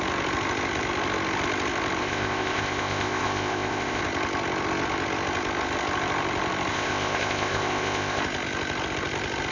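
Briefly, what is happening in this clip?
Stihl MS 661 91 cc two-stroke chainsaw on a chainsaw mill, idling roughly.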